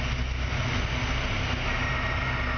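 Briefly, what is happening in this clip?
Open-cockpit biplane's radial engine running steadily in flight, with wind noise.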